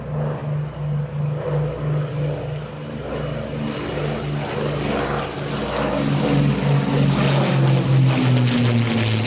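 de Havilland Mosquito's twin Merlin V12 piston engines droning with a pulsing beat, growing louder as the aircraft approaches. The pitch drops in the last couple of seconds as it passes overhead.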